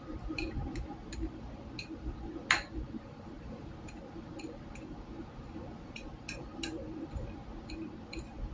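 Wooden chopsticks tapping and scraping on a small plate while sweeping fried garlic off it: a string of light, irregular clicks, with one louder click about two and a half seconds in.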